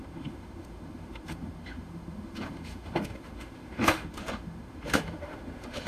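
Scattered plastic and metal clicks, scrapes and knocks of a Canon MF643 colour laser printer's transfer belt unit being worked loose and slid out of the printer by hand. A few sharper knocks come in the second half, the loudest about four seconds in.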